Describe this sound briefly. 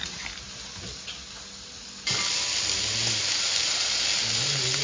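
Food sizzling in a hot frying pan.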